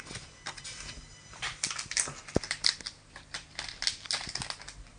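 Trading cards and crinkly foil booster-pack wrappers rustling and crackling in the hands as they are shuffled and handled, a run of irregular crackles.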